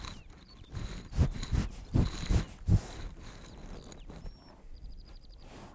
Eating horses, Penrith, UK - Eating horses
The sound of horses eating grass in the Lakes.